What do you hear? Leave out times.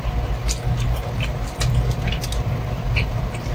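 People chewing food close to the microphone, with wet mouth clicks and lip smacks scattered throughout, over a steady low hum.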